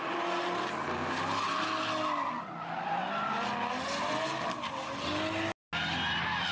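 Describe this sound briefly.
Several drift cars sliding through corners: engines revving up and down over one another, with tyres squealing as they skid.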